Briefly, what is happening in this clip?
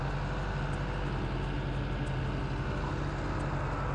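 Caterpillar skid steer loader's diesel engine running steadily as the machine works.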